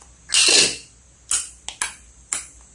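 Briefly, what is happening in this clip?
Pink glitter slime squeezed and stretched by hand, giving a string of sharp clicks, pops and squelches.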